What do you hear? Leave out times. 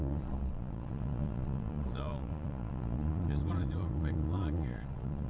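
Ford Focus ST's turbocharged four-cylinder engine heard inside the cabin at highway cruise.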